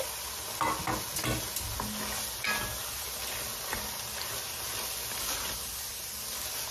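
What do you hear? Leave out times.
Food sizzling in an enamelled cast-iron pot on a gas stove, with a wooden spatula scraping and knocking against the pot.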